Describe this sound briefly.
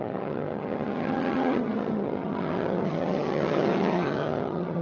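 Several mini stock race cars running laps on a dirt oval, their engine notes rising and falling as they go around the turns.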